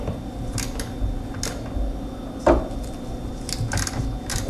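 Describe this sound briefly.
Hand ratchet clicking in short, irregular runs as it loosens the 10 mm nut on a car's negative battery terminal.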